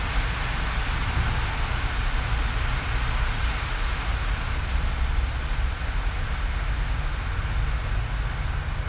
all the mornings of the ... - feb 6 2013 wed